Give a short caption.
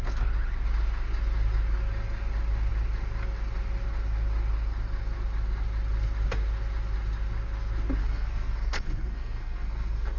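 Steady low engine rumble heard from inside a car riding a river cable ferry.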